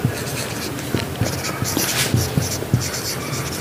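Marker pen writing on a whiteboard: faint, irregular short strokes and taps as words are written out.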